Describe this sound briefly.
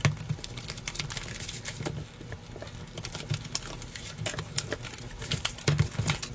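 Stiff clear plastic clamshell packaging being pried open and handled, crackling and clicking irregularly, with a few dull bumps against a wooden table.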